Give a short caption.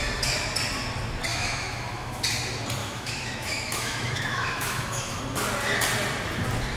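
Badminton doubles rally in a large, echoing sports hall: rackets strike the shuttlecock and sneakers squeak on the court floor, over background chatter and a steady low hum.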